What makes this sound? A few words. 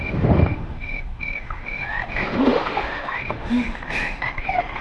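frog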